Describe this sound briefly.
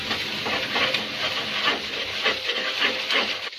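Mysore pak mixture of gram flour, sugar syrup and hot ghee being stirred in a pan: a steady sizzle as the ghee froths, with repeated scrapes and clicks of the stirring utensil against the pan.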